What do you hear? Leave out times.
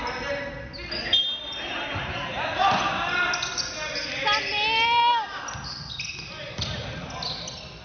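Basketball game play with the ball bouncing and players calling out.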